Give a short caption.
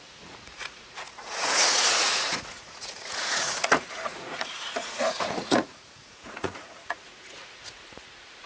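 Bamboo being cut and handled.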